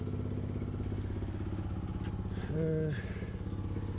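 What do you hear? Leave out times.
An engine running steadily at idle, its even firing pulse unchanged throughout.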